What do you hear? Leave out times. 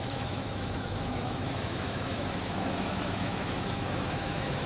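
Fire engine running steadily at the scene of a fire, a low engine hum under a constant hiss.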